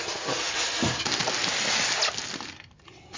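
Cardboard box and packing material rustling and scraping as they are pulled apart by hand, with a short lull about two and a half seconds in.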